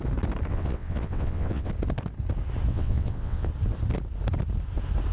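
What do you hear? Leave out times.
Loud, steady rumble of wind buffeting the microphone together with road noise from a car travelling at highway speed.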